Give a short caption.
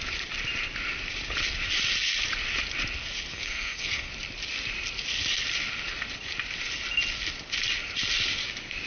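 Mountain bike tyres rolling through a thick layer of dry fallen leaves.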